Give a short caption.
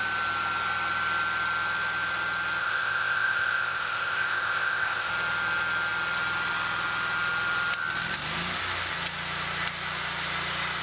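Stick welding: the welder hums and the arc buzzes with a steady high whine.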